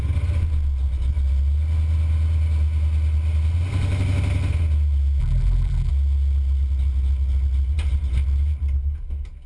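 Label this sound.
car engine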